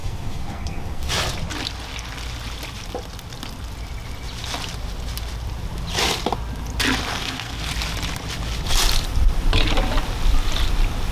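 Hot oil trickling and dripping from a wire skimmer back into a wok as fried water beetles are lifted out. Several sharp rattles of the crisp beetles and the skimmer against an aluminium bowl as they are tipped in.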